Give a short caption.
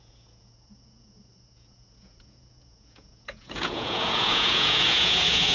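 A belt grinder switched on.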